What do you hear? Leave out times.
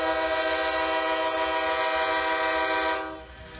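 Norfolk Southern diesel locomotive's multi-chime air horn blowing for a grade crossing: a long blast, a short blast.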